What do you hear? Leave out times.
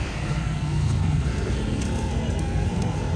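A Toyota van's engine and road noise heard from inside the moving van.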